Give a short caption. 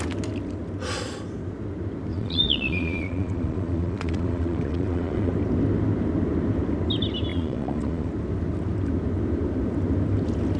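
Steady, low wash of sea and wind ambience.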